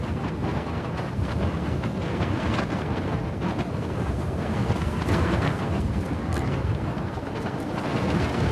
Sound effects > Natural elements and explosions
A dripping pan is set in a appropriated place under a stong wind during low tide. Sounds like open window in car, without motor!